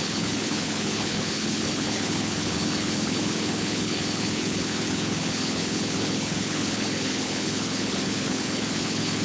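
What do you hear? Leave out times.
Steady static hiss over the low, even drone of the Cessna 172's piston engine.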